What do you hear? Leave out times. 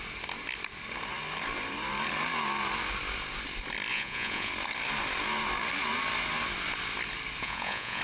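Onboard sound of an Aprilia SXV supermoto's V-twin engine at race pace.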